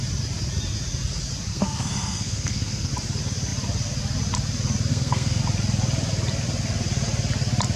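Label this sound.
vehicle engine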